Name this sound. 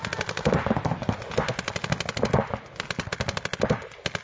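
paintball marker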